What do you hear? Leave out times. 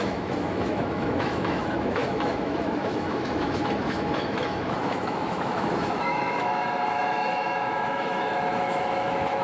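Narrow-gauge steam train running, with wheels clattering over the rail joints.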